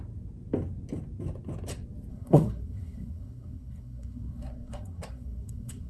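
Palette knife working thick oil paint: irregular light scrapes and clicks, with one sharp knock about two and a half seconds in and a few lighter taps after it.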